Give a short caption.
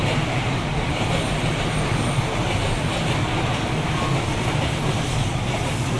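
Freight train rolling past, its wagons' wheels running steadily on the rails with a deep rumble.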